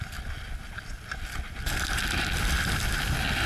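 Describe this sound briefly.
Wind buffeting an action camera's microphone in irregular low gusts and thumps.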